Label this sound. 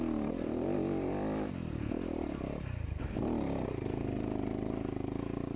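dirt bike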